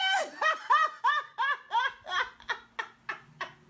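A person laughing hard: a long run of short, high-pitched "ha" pulses, about three or four a second, each dipping in pitch, the later ones shorter and clipped.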